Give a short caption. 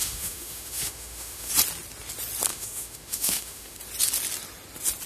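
Footsteps through tall, dry grass: a short rustling swish of dead stalks with each step, at an uneven walking pace.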